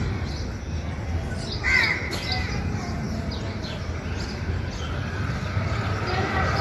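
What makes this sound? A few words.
crow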